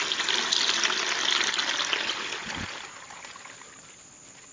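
Old engine oil mixed with water pouring from the oil pan of a Jaguar 2.4-litre straight-six into a plastic bucket: a steady splashing stream that thins and tapers off over the last couple of seconds. The water in the oil comes from the engine having sat outside.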